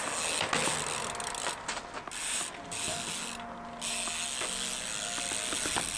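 Bicycle freewheel hub ratcheting steadily as the trial bike coasts. Sharp knocks of the bike on concrete come through it, the loudest two about half a second in.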